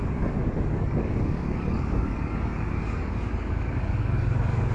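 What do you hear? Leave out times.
Motor scooter riding along a road: wind rushing over the microphone and the scooter's engine running steadily, with the noise of surrounding traffic.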